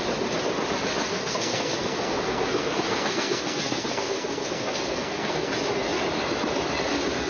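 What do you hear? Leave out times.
Freight cars of a long train rolling past close by: steel wheels running on the rails, making a steady loud noise with no break.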